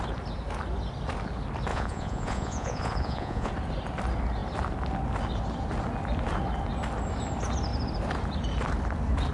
Bürgerpark Pankow (Berlin), Berlin, Germany - Pankow Soundwalks anniversary in Covid-19 times: Extract 6 Traffic lights and the walk into Pankow Bürgerpark
Extract 6: Traffic lights and the walk into Pankow Bürgerpark. The 5 Pankow Soundwalks project took place during spring 2019 and April 27 2020 was the first anniversary. In celebration I walked the same route starting at Pankow S&U Bahnhof at the same time. The coronavirus lockdown has made significant changes to the soundscape. Almost no planes are flying (this route is directly under the flight path into Tegel Airport), the traffic is reduced, although not by so much, and the children's playgrounds are closed. All important sounds in this area. The walk was recorded and there are six extracts on the aporee soundmap.
Deutschland, 27 April, ~19:00